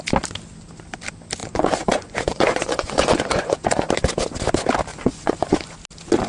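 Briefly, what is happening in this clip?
Brown packing tape being peeled off its roll and pulled across a cardboard box.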